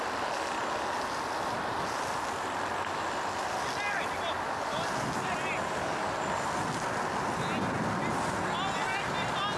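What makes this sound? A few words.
ambience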